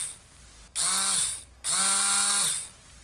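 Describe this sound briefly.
Rebuilt Yamaha XMAX 300 electric starter motor bench-tested straight off a battery, spinning freely with no load.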